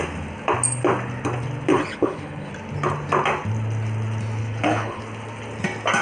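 Perforated steel spatula stirring and scraping a thick masala in a metal pan, with irregular clinks and scrapes of metal on the pan. A louder clank comes near the end.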